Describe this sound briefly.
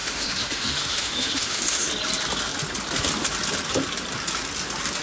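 A flock of Zwartbles ewes and lambs walking along a muddy lane: scattered hoof steps and shuffling, with birds chirping faintly.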